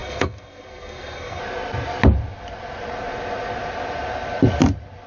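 Four sharp knocks of a rusty axe head being handled on a wooden workbench: one near the start, one about two seconds in, and a quick pair near the end, over a steady background hum.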